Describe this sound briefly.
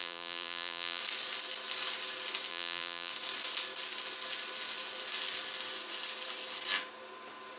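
Stick (MMA) welding arc from a DEKO 200 inverter welder: an electrode burning in a steady, crackling hiss.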